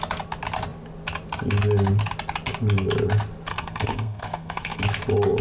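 Rapid typing on a computer keyboard: a steady run of keystroke clicks.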